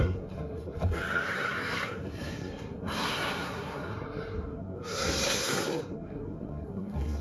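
A man breathing hard through his nose and mouth while setting up and pulling a heavy barbell deadlift: three long breaths about two seconds apart, with a few low knocks near the start and again near the end.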